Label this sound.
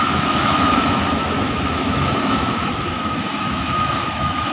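jet engine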